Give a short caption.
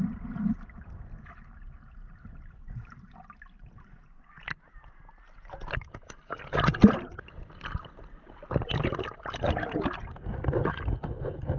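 Sea water sloshing and splashing around a handheld action camera as it moves between underwater and the surface.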